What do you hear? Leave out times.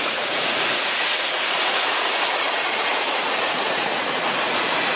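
Freight cars of a mixed freight train rolling past: a steady, loud clatter of steel wheels on the rails, with brief high-pitched wheel squeals a few times.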